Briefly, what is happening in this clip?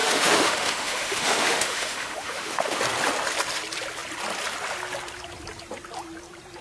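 Water splashing and sloshing beside a small boat as a hooked sevengill shark moves at the surface.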